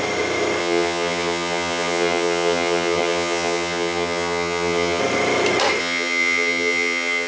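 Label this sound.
drill press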